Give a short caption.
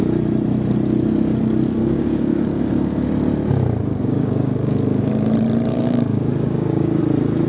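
Motorcycle engine running steadily while riding at road speed.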